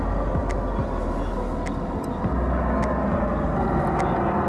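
Jet airliner flying low overhead on its landing approach: a steady engine rumble that swells louder over the last couple of seconds.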